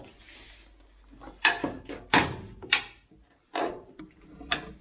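Several sharp clicks and taps with quiet scraping in between, from a razor knife being worked into a dried-out, decades-old rubber window seal to cut it through around the glass.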